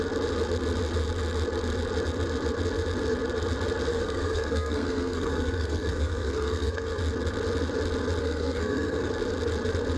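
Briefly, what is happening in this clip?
Steady wind and road noise from riding a racing bicycle at speed, heavy rumble of wind buffeting the camera's microphone, unbroken throughout.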